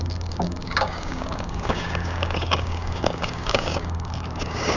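Sparse light clicks from the bed knife adjuster screw on an Allett Stirling 51 cylinder mower as it is turned notch by notch, with paper being handled at the reel, over a steady low hum.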